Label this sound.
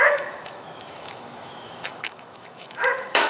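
dog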